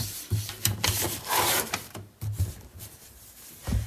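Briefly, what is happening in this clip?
A sheet of paper being handled and slid on a wooden tabletop: scattered rustles and rubbing.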